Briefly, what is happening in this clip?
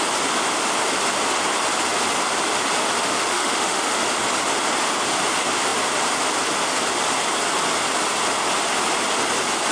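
Steady rushing of water flowing along a narrow canal.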